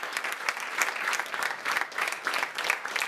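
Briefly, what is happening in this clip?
Audience applauding: a roomful of people clapping, dense and unbroken throughout.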